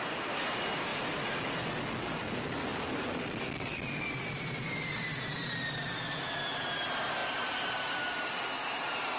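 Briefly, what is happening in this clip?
F-35B Lightning II's jet engine roaring loudly in a low hover during a vertical landing.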